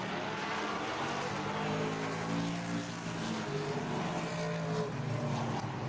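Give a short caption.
A field of super late model stock cars racing, their V8 engines running hard, the overlapping engine notes rising and falling in pitch again and again as the cars lap past.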